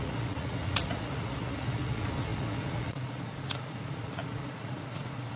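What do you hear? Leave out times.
Pork belly sizzling in a frying pan over a steady low hum, with a few sharp clicks.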